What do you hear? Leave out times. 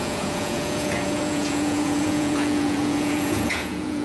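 Automatic twist brush machine running: a steady, loud motor hum and whir while the brush is spun in the machine, with a few sharp mechanical clicks.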